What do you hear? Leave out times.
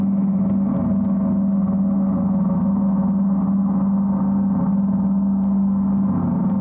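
A 38-inch Paiste Earth Year planet gong, tuned to C sharp (136.10 Hz), is kept ringing with a soft felt mallet. It gives a continuous wash of many overtones, strongest low down.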